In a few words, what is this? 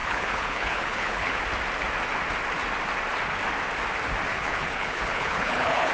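audience applause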